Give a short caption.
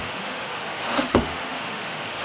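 Heavy rain making a steady hiss, with a few short eating noises close to the microphone over it.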